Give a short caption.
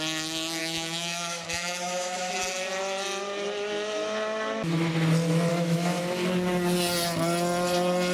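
Peugeot 306 Maxi's four-cylinder racing engine at high revs under hard acceleration, its pitch climbing steadily.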